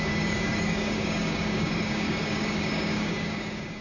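Steady drone of a helicopter's engine and rotor with hiss, easing slightly near the end.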